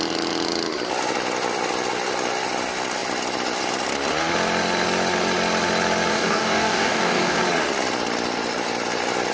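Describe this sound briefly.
Stihl FS36 string trimmer's small two-stroke engine running on its own.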